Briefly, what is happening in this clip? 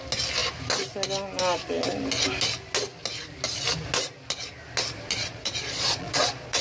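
Metal ladle scraping and clanking against a wok while stirring garlic and onion frying in butter, over a steady sizzle.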